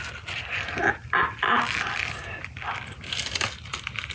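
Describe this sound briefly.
Crunching bites and chewing of a fried spiral-cut potato chip on a stick. A series of short crunches.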